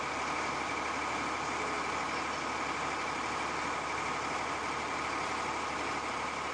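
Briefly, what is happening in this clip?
Sonalika DI-50 tractor's diesel engine running steadily while driving a mobile rice mill, with a steady whine from the machinery.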